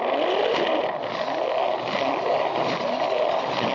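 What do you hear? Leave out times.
Plarail battery-powered toy train running along plastic track: its small electric motor and gears whirring while the wheels rattle and scrape on the rails.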